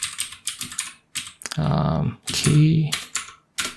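Quick keystrokes on a computer keyboard as a terminal command is typed: a dense run in the first second and a few more near the end. Short stretches of a man's voice fall in between.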